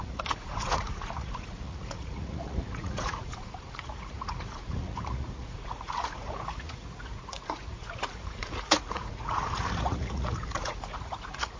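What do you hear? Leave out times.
Water lapping and splashing against the hull of a small wooden outrigger canoe, over a steady low wind rumble on the microphone, with scattered small clicks and knocks throughout.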